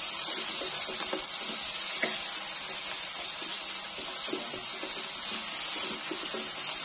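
Sliced onions, tomatoes and green chillies sizzling steadily in oil in a nonstick kadai, frying as a biryani masala base. A wooden spatula stirs them, with light, irregular scrapes against the pan.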